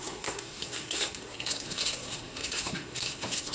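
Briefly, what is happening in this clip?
Wooden craft sticks clicking and clattering against each other and the tabletop as a handful is picked out of a pile, in quick irregular clicks. A faint steady hum runs underneath.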